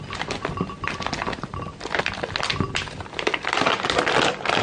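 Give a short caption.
Plastic food packaging crinkling as a bag of blueberries is handled and tipped into a glass mug, with clicks and taps of a wooden spoon and berries against the glass.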